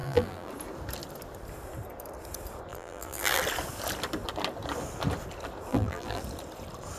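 Water sloshing against the side of a kayak, with a splash about three and a half seconds in and a few light knocks after it. The sounds fit a chain stringer of walleye being lowered over the side into the river.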